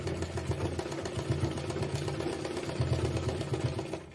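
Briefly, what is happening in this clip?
Domestic sewing machine stitching lace onto fabric.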